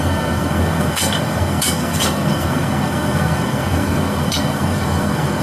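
Metal clothing-rack tubes and fittings clinking and knocking as they are handled and fitted together: a handful of short, sharp clinks, the loudest about a second in.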